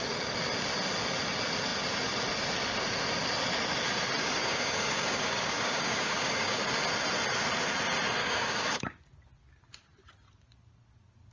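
Gas blowtorch flame running with a steady hiss while it heats a crimped cable lug to flow solder into it; it cuts off suddenly about nine seconds in, followed by a few faint clicks.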